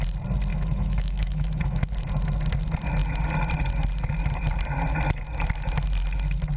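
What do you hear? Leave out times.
Loud, steady wind rumble buffeting a moving camera's microphone, with rattles and jolts from riding fast over a dirt trail.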